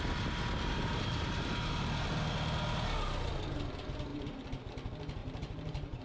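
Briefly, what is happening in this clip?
International Harvester C123 four-cylinder engine of a Farmall 140 running with its valve cover off and the rocker arms exposed.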